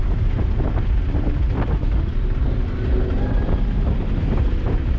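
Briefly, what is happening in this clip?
Car engine pulling hard and easing off during spirited driving, its pitch rising and falling several times, over a constant heavy rumble of road and wind noise with scattered short knocks.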